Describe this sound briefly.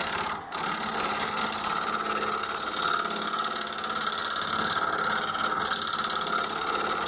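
Wood lathe running with a bowl spinning, its motor giving a steady hum.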